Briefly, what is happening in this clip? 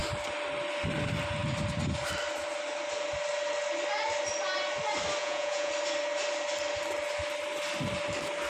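Electric motor and reduction gearbox driving a radial six-plunger grease lubrication pump under trial, with its reservoir stirrer turning through the grease.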